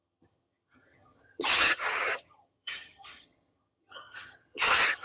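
A weightlifter breathing forcefully while pressing a heavy barbell on the bench: two loud, hissing exhales about a second and a half and five seconds in, with shorter breaths between them.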